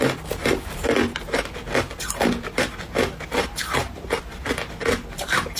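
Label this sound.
ice chewing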